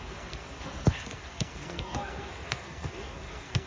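Football being kicked and headed back and forth between players keeping it in the air: a string of thuds about every half second, the loudest about a second in, with faint voices behind.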